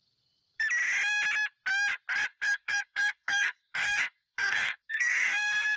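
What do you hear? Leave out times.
Female junglefowl cackling 'kek' calls, the call a hen gives to draw in a male. The calls are loud and clipped.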